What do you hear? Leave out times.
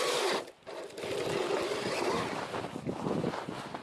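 Electric motor and gearbox of a Kyosho Blizzard RC snowcat whining as it drives its tracks through snow.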